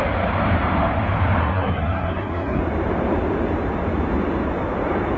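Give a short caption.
Jet aircraft taking off.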